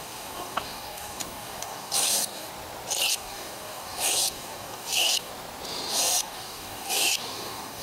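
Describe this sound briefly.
Knife blade stroked across a small diamond sharpening plate.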